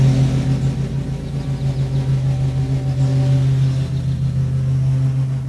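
A motor or engine running steadily: a low, even hum with overtones.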